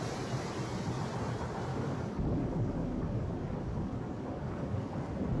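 Deep, continuous rumble, heavier from about two and a half seconds in.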